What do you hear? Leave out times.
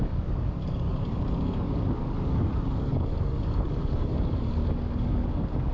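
Honda XR150 motorcycle riding through traffic: a steady engine note mixed with wind rush on the camera mic.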